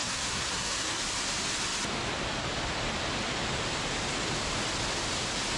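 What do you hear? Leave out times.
Tortum Waterfall's falling water rushing in a steady, even din with no pauses.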